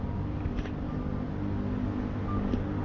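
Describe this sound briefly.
City traffic on a busy arterial road.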